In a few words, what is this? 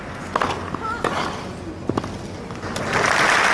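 applause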